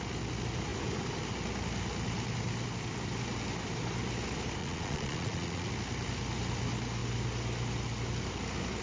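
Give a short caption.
Avro Lancaster's four Rolls-Royce Merlin V12 engines running together at low power with propellers turning. A loud, deep, even drone that holds steady throughout.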